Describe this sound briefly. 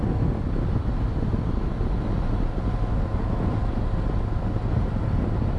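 Heavy, steady wind rumble on a motorcycle helmet microphone, tucked inside the cheek pad and pointing downwards, with the Suzuki GSX-S1000GT's inline-four engine running steadily underneath. The wind comes from the microphone's downward-facing position.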